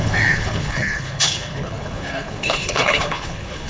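A bird calls twice in the first second. Then come sharp clicks and taps from the cobbler's hand tools working a leather patch onto a motorcycle boot: one click about one and a half seconds in, and a short cluster near three seconds.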